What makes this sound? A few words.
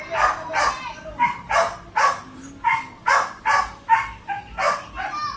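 motorcycle engine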